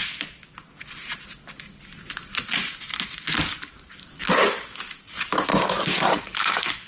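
Utility knife slicing through packing tape and plastic wrapping on a wooden board, with irregular crinkling and tearing rustles and a few sharper cuts.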